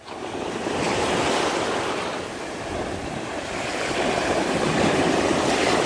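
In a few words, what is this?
ocean waves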